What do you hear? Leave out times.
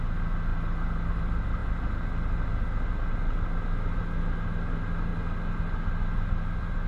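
Helicopter engine and rotor heard from inside the cabin: a steady, unbroken drone with a constant higher whine above it.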